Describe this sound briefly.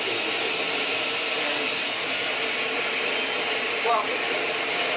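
Electric blender running at a steady speed, blending a fruit and flaxseed smoothie: a loud, even whirring with a steady hum. A voice is faintly heard over it in places.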